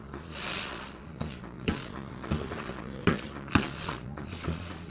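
A metal spoon stirring and scraping cornmeal dough in a plastic bowl, with several short knocks of the spoon against the bowl at irregular intervals.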